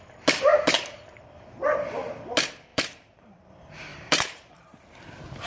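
Gas blowback airsoft pistol firing about five sharp shots, two quick pairs and then a single one.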